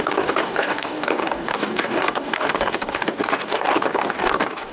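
Irregular rustling, scraping and light clicks as a mini-split air handler's power cord and insulated refrigerant line bundle are pushed by hand through a hole in the wall.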